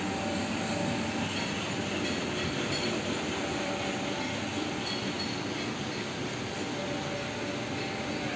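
Box punching machine running, with its electric drive motor and large flywheel turning and making a steady, dense mechanical noise. Faint whining tones come and go over it.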